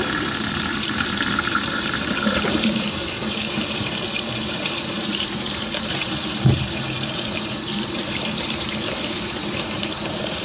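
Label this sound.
water tap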